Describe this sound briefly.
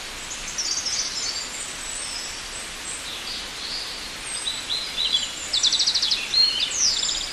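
Many small birds chirping and twittering in an evening chorus: dense, overlapping high chirps and short trills, over a faint steady hiss.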